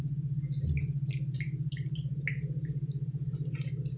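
Water drops flicked from wet fingers onto couscous in a dish: a scatter of small, irregular drips over a steady low hum.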